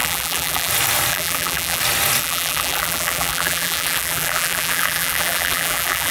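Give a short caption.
Marinated chicken leg pieces sizzling in oil on a ridged grill pan as they are turned over with metal tongs.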